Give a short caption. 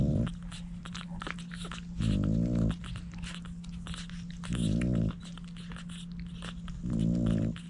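Newborn French bulldog puppies suckling, with small wet clicks and smacks.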